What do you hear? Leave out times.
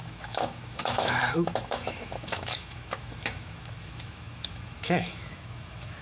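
Scattered light metallic clicks and clinks as a four-barrel carburetor is handled and set back down onto its intake manifold.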